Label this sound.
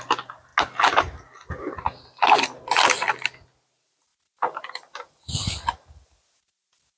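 bag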